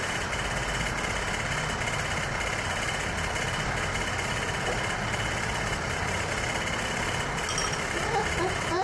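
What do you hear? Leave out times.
Steady whir of a standing electric fan.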